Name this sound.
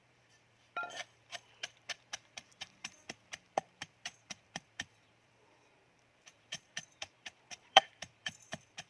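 pestle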